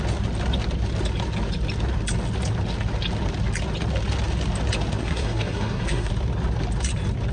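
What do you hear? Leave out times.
Steady low hum inside a car cabin, with scattered light ticks and clicks throughout.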